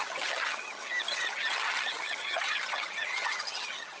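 A flock of birds calling: many short, overlapping calls over a steady noisy background, with a few louder, sharper calls among them.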